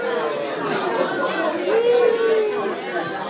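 Many people talking at once in a large room: overlapping chatter, with one voice rising above the rest about halfway through.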